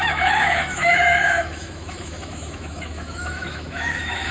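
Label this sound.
chicken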